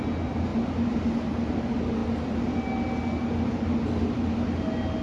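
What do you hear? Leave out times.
Steady hum of a stationary JR Kyushu 883 series electric limited-express train standing at the platform, its on-board equipment running.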